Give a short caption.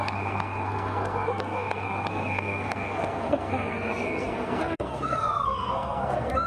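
Convoy vehicles passing close along the street.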